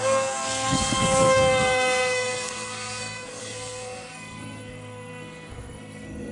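Model airplane's electric motor spinning an APC 6x5.5 propeller: the whine rises quickly in pitch as the throttle opens, then holds a steady high whine that slowly fades as the plane climbs away. A brief low rush of noise comes about half a second in.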